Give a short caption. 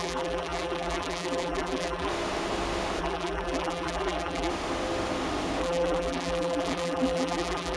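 Steady hum of a running fan.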